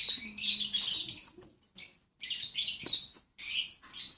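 Slime squelching and crackling with small air pops as fingers squeeze and dig through it, in three bursts of a second or so with short pauses between.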